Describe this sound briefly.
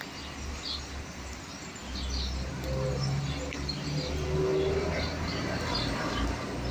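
Small birds chirping again and again over a low outdoor rumble.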